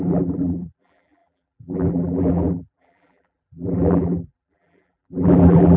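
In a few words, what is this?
breathing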